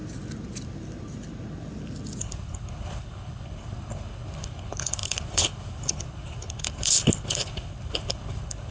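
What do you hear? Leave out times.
Glitter slime being stretched and squeezed by hand.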